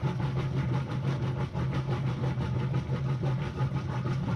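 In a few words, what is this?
washing machine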